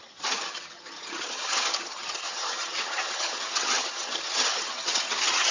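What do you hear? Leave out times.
Paper wrapping crinkling and rustling as a package is unwrapped by hand.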